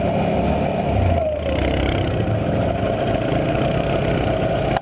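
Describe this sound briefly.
Can-Am Outlander 650 X mr ATV's V-twin engine running steadily under throttle on a snowy trail, with a few brief dips in level as the throttle eases.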